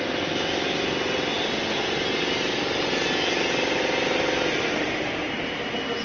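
Engine hum of a motor vehicle passing, over a steady urban background noise. It swells about three and a half seconds in and fades near the end.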